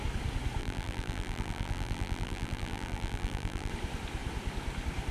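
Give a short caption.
Wind buffeting the microphone: a steady low rumble with a fast, uneven flutter.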